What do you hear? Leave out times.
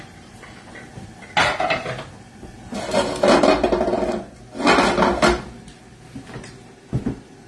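Metal spoon clattering and scraping against a stainless steel pot and sauté pan in a dozen or so short bursts, as cooked gnocchi are scooped from the boiling water into the pan of butter and sage.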